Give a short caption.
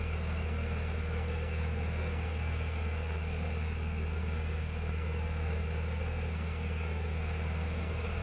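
A floatplane's piston engine and propeller drone steadily, heard from outside the aircraft in the airflow during a landing approach.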